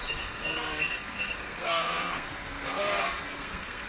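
Wild forest ambience: a steady low rumble with a thin high whistle early on, and three short animal calls about a second apart, the last two the loudest.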